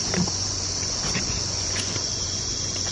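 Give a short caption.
A steady, high-pitched chorus of insects buzzing in summer woodland.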